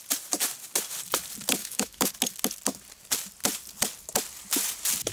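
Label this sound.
chopping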